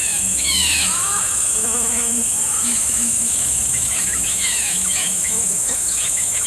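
A steady, high-pitched drone of insects, with scattered short bird chirps over it, the liveliest about half a second in.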